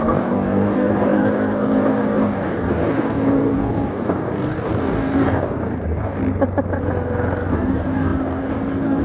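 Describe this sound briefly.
Off-road vehicle engine running across rough ground, its note rising and falling in several long swells as the throttle opens and eases off.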